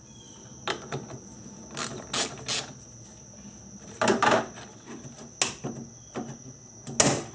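Hard plastic clicking, knocking and rubbing at irregular moments: the retaining clips of a car's plastic air intake duct being popped and the duct worked loose by hand. The loudest clatters come about four and a half seconds in and again near the end.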